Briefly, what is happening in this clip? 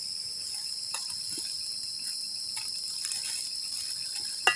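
Night insects, crickets, chirring steadily in a high, even chorus.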